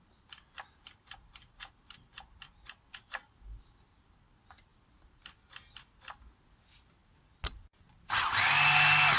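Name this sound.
tillerpilot motor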